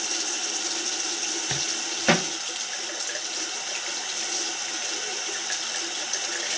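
Bathroom sink tap running steadily, the water set to medium, neither cold nor hot. One sharp knock about one and a half seconds in.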